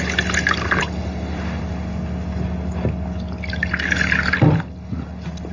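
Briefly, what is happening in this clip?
Liquid poured from a metal pot into cups in two short pours.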